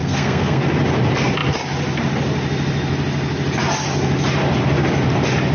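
Automatic PET bottle blow moulding machine running: a steady mechanical hum with short hisses of compressed air every second or so, and a louder air blast near the end.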